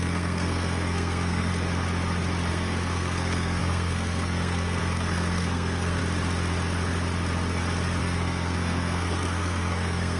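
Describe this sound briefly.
Farm tractor's engine running steadily at constant speed while driving a belt-driven mower that cuts down strawberry plants.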